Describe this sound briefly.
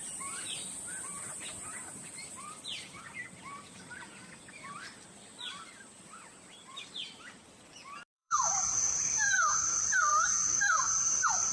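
Wild cucak timur songbird singing.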